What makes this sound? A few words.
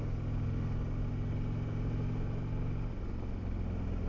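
motorcycle engine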